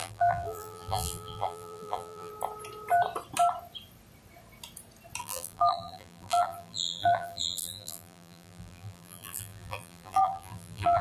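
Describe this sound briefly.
Intelbras TI 830i telephone terminal beeping its keypad tones through the speakerphone as a PABX programming code is keyed in: a series of short beeps, one per key press, with a steady line tone in between, broken by the presses. The code sets a new master password for the exchange.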